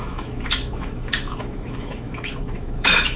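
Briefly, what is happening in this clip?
Close-miked chewing of seafood-boil seafood dipped in sauce, with wet mouth clicks and smacks scattered throughout.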